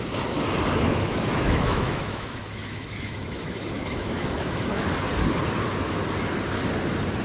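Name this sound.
ocean surf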